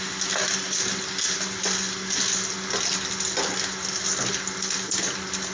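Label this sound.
spoon in pan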